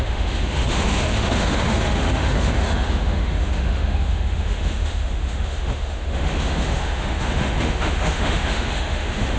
Freight train passing by Khotkovo station, 10 Oct. 2021